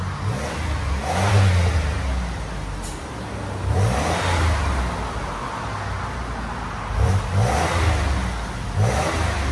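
Exhaust of a 2003 Buick Regal's 3.8-litre supercharged V6 through a Borla Pro XS muffler, with the factory resonator kept and a high-flow converter. The engine is revved repeatedly from idle, the note rising and falling about four times over a steady rumble.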